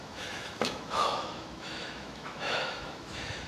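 A man breathing hard, in and out about every second and a half, winded from climbing many flights of stairs. A single sharp tap comes about half a second in.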